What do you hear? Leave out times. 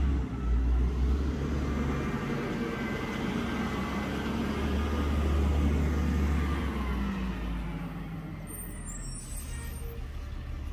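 Front-loader garbage truck's engine running and revving up in three loud surges as it moves off, its pitch rising and falling.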